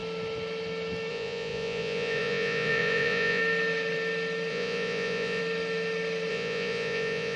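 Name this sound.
hum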